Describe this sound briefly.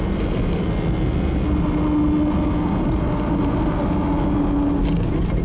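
Steady road and engine noise of a car driving, heard from inside the cabin, mostly a low rumble.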